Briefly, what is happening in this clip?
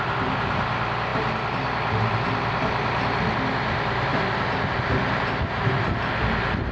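Ferry engine running steadily under a constant rushing noise.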